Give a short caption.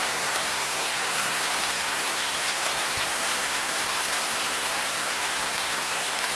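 Steady rain falling, an even hiss with a few faint drop ticks scattered through it.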